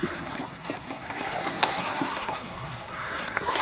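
River water running over gravel shallows, with small splashes and sloshing that grow toward the end as wading boots move through the water.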